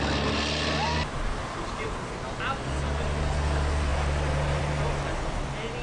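The engine of a large amphibious tour vehicle runs steadily as it drives past, then cuts off abruptly about a second in. A second steady, low engine hum follows from about two and a half seconds in until shortly before the end.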